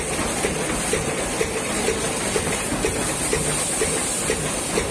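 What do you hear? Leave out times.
High-pressure washer jet hissing steadily as it blasts mud off a combine harvester, over the steady hum of the washer's pump.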